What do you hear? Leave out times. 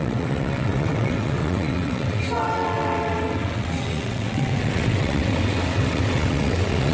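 Freight train passing close: diesel locomotives rumbling by and wheels clattering on the rails.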